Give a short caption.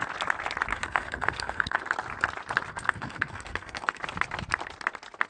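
A small crowd applauding by hand.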